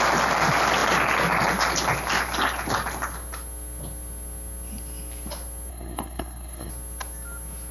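Audience applauding at the end of a lecture, thinning to a few last separate claps and dying away about three seconds in. Then a quiet room with a few faint clicks and taps.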